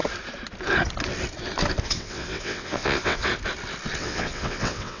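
Mountain bike rattling over roots and rocks: irregular knocks and clicks from the tyres, chain and frame, with the rider breathing hard.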